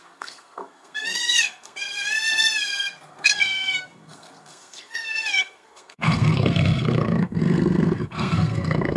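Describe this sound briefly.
Animal calls from more than one animal in turn.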